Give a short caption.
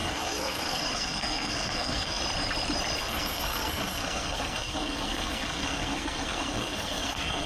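Night chorus of small calling animals.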